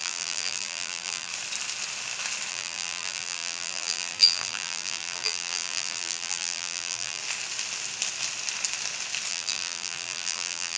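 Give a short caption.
Fried rice sizzling in a wok as it is stir-fried, with a wooden spatula scraping and clicking against the pan.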